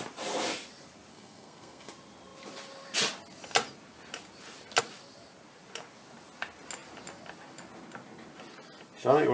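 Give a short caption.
Scattered metallic clicks and knocks at irregular intervals from a lathe apron gearbox being handled during reassembly, its levers being moved by hand.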